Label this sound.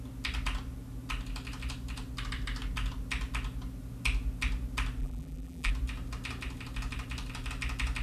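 keyboard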